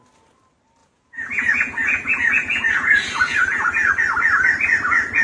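A rapid run of short, high, falling calls, about five a second, from an animal, starting about a second in.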